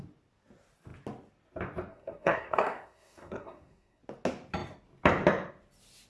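Steel pipe being released from a bench-mounted pipe vise: the screw handle is turned, the hinged top swung open and the pipe lifted out. It makes a series of metal knocks and scrapes, loudest about halfway through and again near the end.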